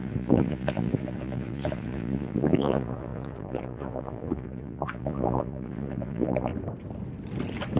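Gravel bike rolling over a dirt and gravel road: a steady tyre rumble and crunch, with irregular knocks and rattles from bumps, the loudest about half a second in and again about two and a half seconds in.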